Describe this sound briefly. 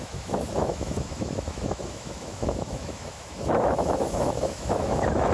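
Wind buffeting the microphone in uneven gusts that swell and die back, a loud, low-heavy rushing with no steady pitch.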